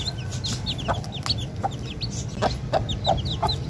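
Aseel hen clucking in short low notes, repeated every half second or so from about a second in, while her day-old chicks peep continuously in short, high, falling chirps.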